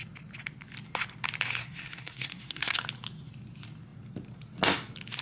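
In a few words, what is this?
plastic packaging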